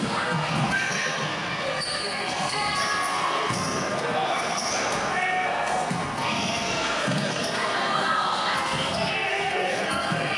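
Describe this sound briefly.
A basketball being dribbled on a hardwood gym floor during a youth game, with many voices talking and calling out over it in a large gymnasium.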